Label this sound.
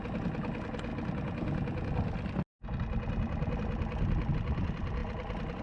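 outboard motor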